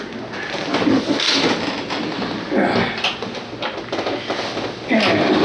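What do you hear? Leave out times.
Knocks, clatter and scraping as a National SW-54 shortwave receiver with a metal cabinet is pulled out from behind a desk and handled.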